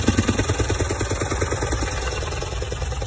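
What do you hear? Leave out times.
Hanvon Go Go Bird remote-control eagle's electric motor driving its flapping wings: a rapid, even, pulsing buzz of wingbeats.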